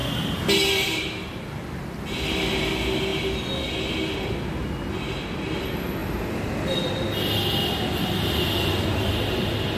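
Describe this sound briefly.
Road traffic passing.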